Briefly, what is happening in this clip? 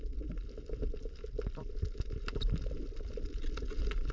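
Muffled underwater sound heard through a submerged camera over a coral reef.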